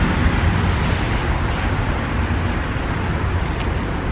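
Steady outdoor background noise: a low, uneven rumble with a fainter hiss above it.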